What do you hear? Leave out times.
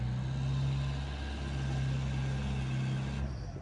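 A motor vehicle's engine running as it drives along a street, heard from the moving vehicle with road noise.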